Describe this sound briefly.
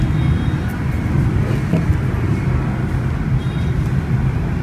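Steady low background rumble, like distant traffic.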